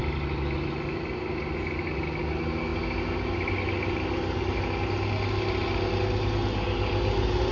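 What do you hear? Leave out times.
Diesel locomotive No. 12 of the Huckleberry Railroad running steadily with the train standing at the platform.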